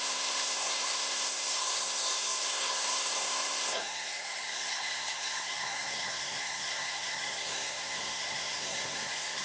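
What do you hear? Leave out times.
Pressure washer running with a wet sandblasting attachment, spraying grit-laden water against a rusty steel drum: a steady motor whine under a loud hiss.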